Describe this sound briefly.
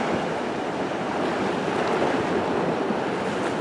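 Ocean surf.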